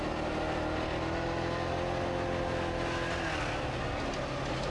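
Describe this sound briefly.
Italika D125 125cc scooter engine running while riding, its pitch falling and rising with the throttle several times.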